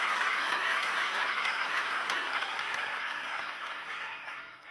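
A congregation applauding, a dense steady clapping that fades away over the last second.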